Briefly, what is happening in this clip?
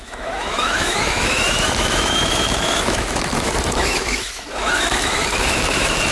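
Onboard sound of a Redcat Volcano RC truck driving over grass and gravel: the motor's whine rises in pitch again and again as it accelerates, over a loud, rough rumble from the drivetrain and the ground.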